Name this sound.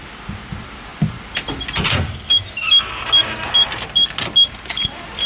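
car chime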